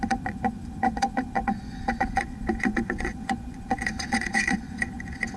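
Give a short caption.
Blue tit inside a wooden nest box, scratching and pecking at its nest material: bursts of rapid clicks and taps that come and go, over a steady electrical hum.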